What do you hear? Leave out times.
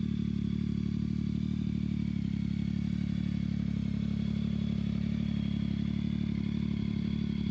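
Yamaha MT-09 SP's 890 cc three-cylinder engine idling steadily through a Spark aftermarket exhaust with the dB killer removed and a modified airbox.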